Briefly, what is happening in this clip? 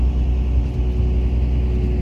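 Cable ferry's engine running: a steady low rumble with a steady hum above it, and irregular low buffeting over it.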